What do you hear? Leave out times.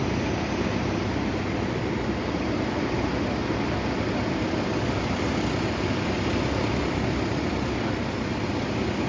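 Cessna 172's piston engine and propeller running steadily at reduced power, with rushing airflow, heard inside the cockpit during final approach and landing.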